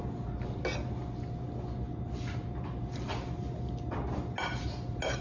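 Cutlery clinking and scraping on a ceramic plate while eating: a light tap about a second in, then two sharp clinks near the end, over a low steady hum.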